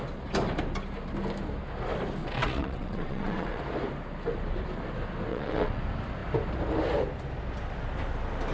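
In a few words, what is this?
truck engine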